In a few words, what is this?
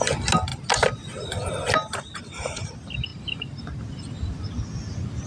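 air rifle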